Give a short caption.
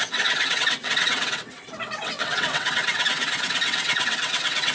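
Fine-toothed hand saw cutting into a hardwood block, a steady rasp of the teeth through the wood with a few brief pauses between runs of strokes.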